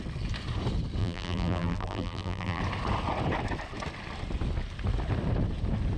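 Wind rushing over the microphone of a downhill mountain bike on a rough trail, with a rapid clatter of knocks and rattles from the bike over bumps; the sound cuts off suddenly at the end.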